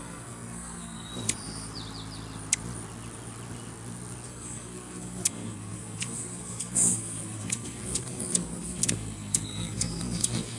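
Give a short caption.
Rufous hummingbirds hovering close by, their wings making a steady low hum.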